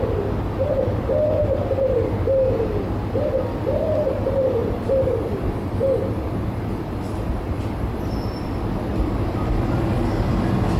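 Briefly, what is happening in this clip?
A pigeon cooing: phrases of soft notes that rise and fall, repeated for most of the time and trailing off.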